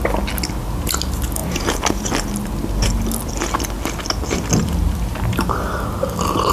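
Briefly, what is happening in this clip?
Close-miked chewing of sushi rolls: soft, wet mouth sounds with many small clicks and smacks throughout.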